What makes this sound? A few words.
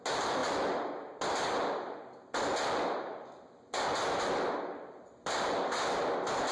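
pistol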